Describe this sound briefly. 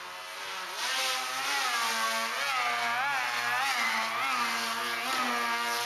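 Electric motor and propeller of a small Nippel 4D indoor aerobatic RC foam plane, whining and constantly rising and falling in pitch as the throttle is worked.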